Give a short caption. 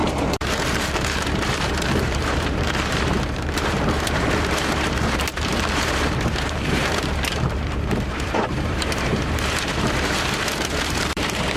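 Heavy rain beating steadily on a vehicle's windshield and body, over a steady low hum.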